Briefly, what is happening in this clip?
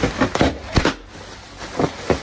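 Green plastic bubble-wrap packaging crinkling as it is pulled from a cardboard box and squeezed by hand, with several sharp pops.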